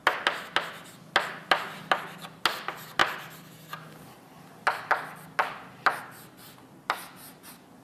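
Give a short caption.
Writing: a pen or marker making a quick, irregular series of sharp taps and short scratches, with brief pauses, over a faint steady low hum.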